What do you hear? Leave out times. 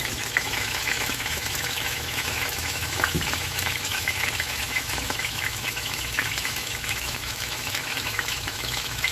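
Breaded pork schnitzels shallow-frying in hot oil in a nonstick pan: a steady sizzle with scattered crackles and pops.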